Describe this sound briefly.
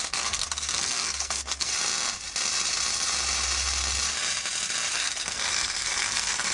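Lincoln 140 MIG welder running flux-core wire, spot-welding a new sheet-steel floor pan in place. The arc crackles and spatters steadily, broken by a few very brief gaps.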